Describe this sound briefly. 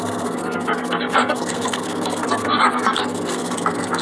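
A Belgian Malinois sucking and chewing on a plush stuffed toy.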